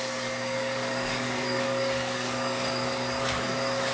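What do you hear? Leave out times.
Vacuum cleaner running steadily with its wand attachment on, a constant motor hum and whine over a rush of air.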